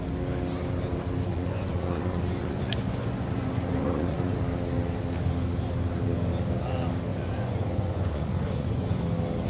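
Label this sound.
airplane engine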